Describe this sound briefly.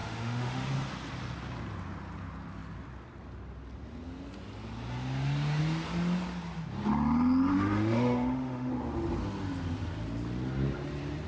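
Cars pulling away one after another, their engines revving up and dropping between gear changes.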